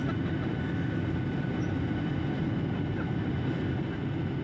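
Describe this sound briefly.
Jet airliner cabin noise in cruise flight: a loud, steady rush of engine and airflow noise, with a few faint steady high tones running above it.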